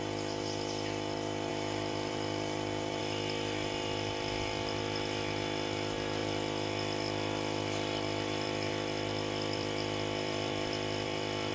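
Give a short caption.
Pressure washer's engine running steadily.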